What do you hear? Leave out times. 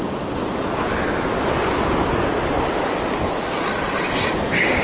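Steady wind buffeting the microphone mixed with surf washing on a beach, with a few faint short squeaks or clicks now and then.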